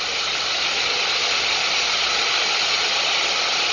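Breaded chicken wings shallow-frying in oil in a cast-iron skillet: a steady, even sizzle.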